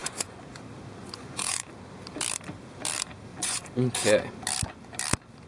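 Ratchet and socket clicking as the wheel cylinder's mounting bolts are worked loose, the bolts having just broken free: a fast run of clicks at the start, then short separate bursts of ratcheting every half second or so.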